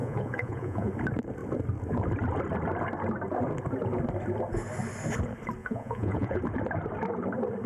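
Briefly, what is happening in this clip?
Scuba diver breathing through a regulator underwater.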